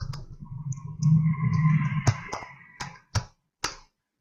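Computer keyboard keystrokes and clicks as an email address is typed, a scatter of separate sharp taps, the last few about half a second apart, over a faint low hum.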